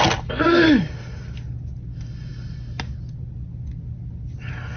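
A woman's short sigh-like vocal sound, rising then falling in pitch, then a quiet stretch with a single light click about three seconds in as she opens a mascara tube.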